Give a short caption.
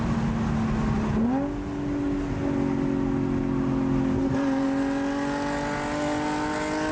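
Audi car engine heard from inside the cabin under hard acceleration, its note rising in pitch and dropping back at each of several upshifts.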